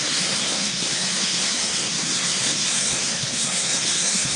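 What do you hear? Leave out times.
Compressed-air paint spray gun hissing steadily as it sprays primer onto car body panels, in long passes that stop whenever the trigger is released.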